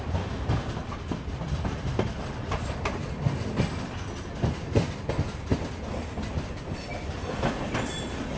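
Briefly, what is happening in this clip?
Indian Railways passenger coaches rolling out of a station, heard from an open coach door: a steady rumble with irregular clicks of steel wheels over rail joints and points.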